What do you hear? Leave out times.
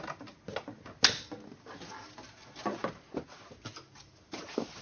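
Metal snips cutting through steel strapping bands on a cardboard carton, each cut a sharp snap.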